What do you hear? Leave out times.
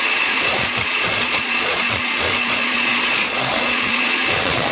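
Milling machine running steadily.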